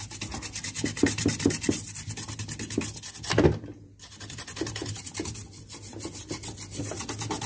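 A toothbrush scrubbing the thinner-wetted solder side of a TV circuit board in quick back-and-forth strokes, cleaning the freshly resoldered joints, with a short break about three and a half seconds in.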